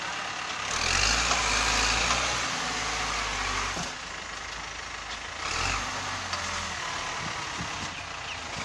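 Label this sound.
backhoe engine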